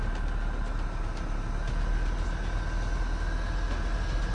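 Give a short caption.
Motor vehicle engine running steadily with road and wind rumble, heard close up from a vehicle creeping alongside a climbing cyclist, with a steady high whine over the top.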